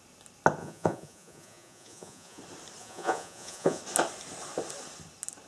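Handling noises from a twist-handle clay extruder being worked over a wooden board: a handful of short knocks and clicks, the loudest two close together about half a second in, more scattered through the rest.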